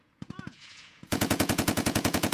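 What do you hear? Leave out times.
Machine gun firing automatic bursts: two short bursts of a handful of rounds.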